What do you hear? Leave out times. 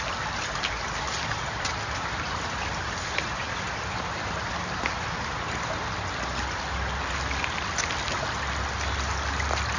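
Shallow stream trickling over rock ledges and stones: a faint, steady water sound.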